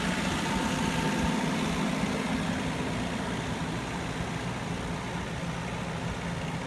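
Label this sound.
mower engine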